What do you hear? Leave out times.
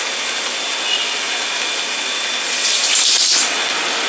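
Rice and masala frying on a low flame in an aluminium pan, a steady sizzle.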